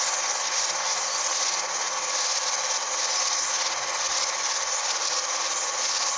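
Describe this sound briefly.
Film projector running: a steady mechanical whir with a faint fine clatter of the film advancing.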